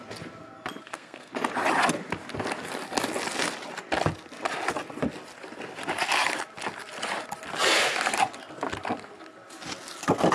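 A cardboard trading-card box being opened by hand and its card packs pulled out and stacked: irregular crinkling, rustling and tearing of wrapper, cardboard and packs, with a few sharper cracks.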